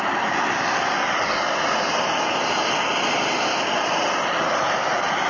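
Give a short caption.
Push-button propane torch burning with a steady, even rush of flame, heating a titanium muzzle brake so that the metal colours.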